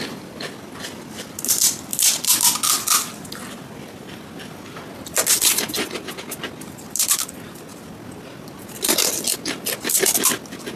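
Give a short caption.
Crisp, hollow panipuri (golgappa) shells being cracked and crunched in the mouth, filled with spiced water.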